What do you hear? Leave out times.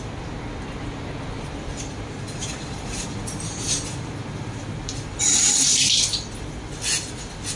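Water boiling in a stainless steel pot, with scattered splashes and clinks as chicken legs go in and are stirred.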